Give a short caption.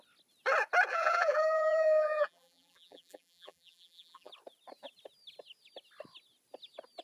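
Chicks peeping rapidly and without a break, with short clucks from the hens among them.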